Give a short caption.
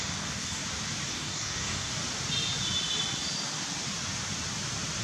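Steady, low rumbling background noise with no breaks.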